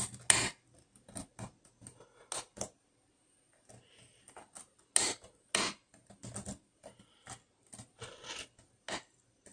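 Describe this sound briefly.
Light, irregular metallic clicks and scratching from a lock pick working the pin stack of a Dom Plura cylinder under a tension wrench, setting the pins one at a time.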